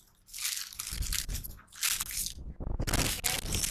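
Rustling and crunching from gardening materials being handled, in several bursts with a low rumble beneath.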